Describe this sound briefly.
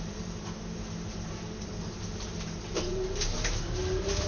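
Double-decker bus engine idling steadily, heard from inside the bus.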